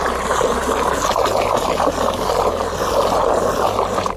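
A hose spray gun's jet blasting into a plastic bucket of water and car shampoo, splashing and churning it up into foam. The spray cuts off near the end.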